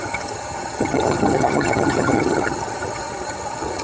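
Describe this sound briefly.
Scuba diver breathing through a regulator underwater.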